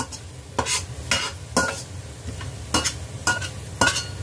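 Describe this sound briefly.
A metal spoon clinking and scraping against a stainless steel pot as sliced garlic is stirred and lifted out of hot oil, over a steady sizzle of the frying garlic.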